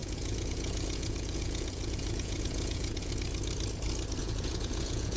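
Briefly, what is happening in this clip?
Twin-engine propeller aircraft's piston engines idling steadily, close beside the spinning propeller.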